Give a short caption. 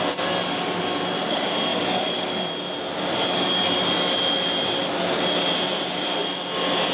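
Radio-controlled Caterpillar bulldozer model driving and pushing a blade load of soil, its electric drive whining steadily and rising and falling in waves.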